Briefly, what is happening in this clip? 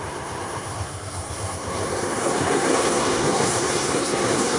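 Amtrak passenger train of bilevel cars passing close by, its wheels running on the rails.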